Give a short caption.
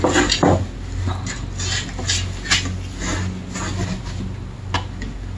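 A kitten playing at a cardboard scratcher box on a wooden floor.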